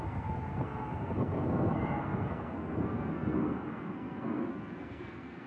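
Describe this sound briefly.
Jet engines of a climbing Boeing 757 airliner at takeoff thrust.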